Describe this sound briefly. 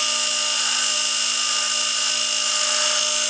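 Brodbeck belt grinder running steadily with a high whine.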